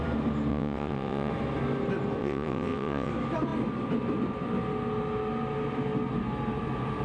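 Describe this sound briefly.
Running sound of an E501 series electric train heard inside the car: steady wheel and rail noise with the whine of the traction motors and inverter.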